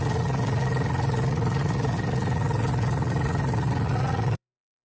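Small motorized outrigger boat's engine running at a steady speed, an even drone with a steady whine above it. The sound cuts off abruptly about four and a half seconds in.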